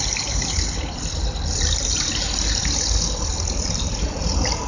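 Handheld battery-powered milk frother running with its whisk spinning in a mug of water: a quiet, steady motor whir with a faint churning of the liquid.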